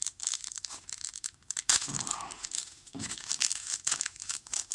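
Trading-card pack wrapper crinkling and tearing as it is opened by hand: a dense run of rapid crackles.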